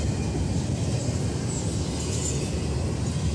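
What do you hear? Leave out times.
Double-stack intermodal well cars of a freight train rolling past close by, a steady rumble of steel wheels on the rails.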